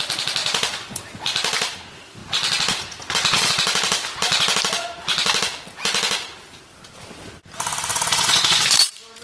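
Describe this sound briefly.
Airsoft guns firing on full auto.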